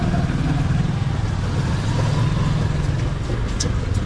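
Small motorcycle engine running steadily at low speed, with street traffic noise around it.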